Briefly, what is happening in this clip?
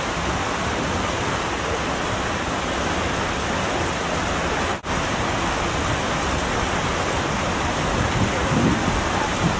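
A steady, even rushing hiss like falling water.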